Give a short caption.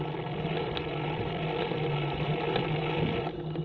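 Motor trike engine running steadily while riding along a road, with road and wind noise on the microphone.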